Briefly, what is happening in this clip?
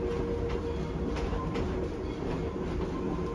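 Narrow-gauge passenger train rolling along the track, heard from on board: a steady rumble with scattered clicks from the wheels and rail joints.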